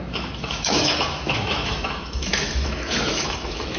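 An apartment front door being opened: a sharp click of the lock or latch about a second in, followed by a few fainter knocks and rattles of the door.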